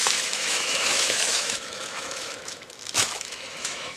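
Crinkling rustle of packaging being handled, loudest for the first couple of seconds and then fading, with a single sharp tap a little after three seconds in.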